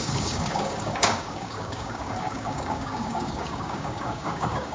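Hand-held grooming-tub sprayer running steadily, spraying water onto a dog's wet coat, with one sharp knock about a second in.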